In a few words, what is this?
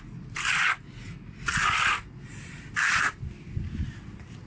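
scraping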